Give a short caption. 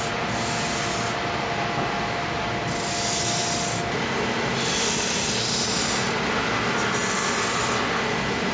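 Steel kitchen-knife blades being sharpened against a spinning abrasive grinding wheel.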